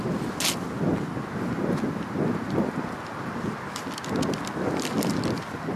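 Wind rumbling on the microphone, with uneven footsteps and a few sharp clicks, the loudest click about half a second in.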